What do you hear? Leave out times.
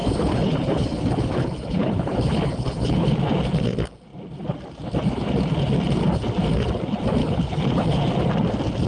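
Wind rushing over the microphone of a camera mounted on a moving road bike, with rumbling road and tyre noise and small knocks from the bike.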